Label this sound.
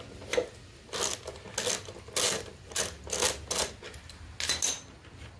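ratchet wrench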